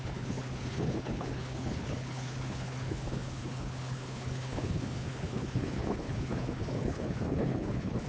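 Motorboat under way: its engine runs with a steady hum, while wind buffets the microphone and water rushes past the hull. About halfway through, the steady engine hum fades into a rougher rushing noise.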